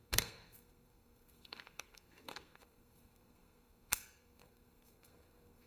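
Sharp plastic clicks and snaps as a phone is pressed and fitted into a Yellow Jacket stun-gun phone case: one loud snap about half a second in, a few faint clicks around two seconds, and another sharp snap about four seconds in.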